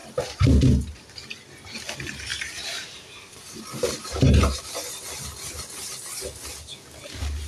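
A wire whisk stirring sifted flour into a thick batter in a bowl: a soft scraping rub, with two dull knocks, one about a second in and one about halfway through.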